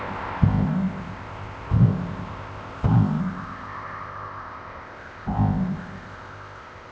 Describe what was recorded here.
the city, the country & me: may 8, 2011